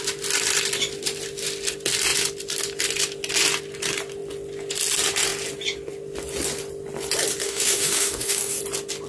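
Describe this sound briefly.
Clear plastic film on a diamond painting canvas crinkling and rustling again and again as hands smooth it flat to work out the wrinkles.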